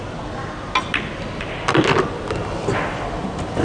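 Pool shot: two sharp clicks in quick succession about a second in, as the cue tip strikes the cue ball and the cue ball hits an object ball. A louder knock follows about two seconds in, then softer knocks of balls on the table.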